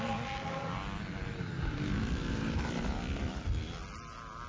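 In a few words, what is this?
motorcycle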